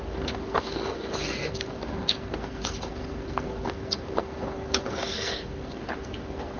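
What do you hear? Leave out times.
Close-up mouth sounds of people eating with their hands: wet chewing clicks and lip smacks, with a couple of short hissing breaths or slurps. A faint steady hum runs underneath.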